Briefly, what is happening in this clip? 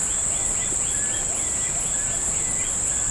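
Insects buzzing steadily at a high pitch.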